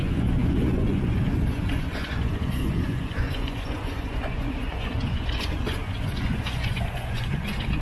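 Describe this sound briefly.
A bicycle rolling along a rough dirt track: a steady low rumble with light rattles and clicks.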